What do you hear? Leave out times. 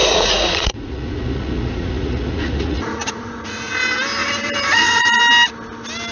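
A portable band saw running and cutting into the steel blade of an oscillating multi-tool, its sound changing as the blade bites.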